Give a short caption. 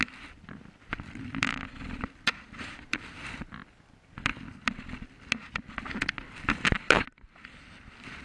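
Paddle strokes in an inflatable kayak: a double-bladed paddle splashing in and out of the water in repeated bursts, with many sharp clicks, crackles and knocks of water and paddle close to the camera.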